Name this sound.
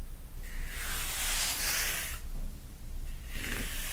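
sand rake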